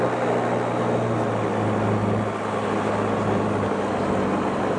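Piper PiperSport light aircraft's Rotax 912 flat-four engine and propeller running steadily at low taxi power, heard from inside the cockpit. The engine note shifts slightly about two seconds in and again near four seconds.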